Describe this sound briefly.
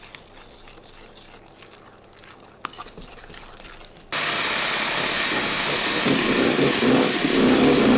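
Kitchen handling: scattered knocks and clicks of utensils and a squeeze bottle against a glass mixing bowl.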